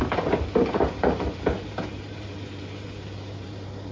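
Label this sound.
washing machine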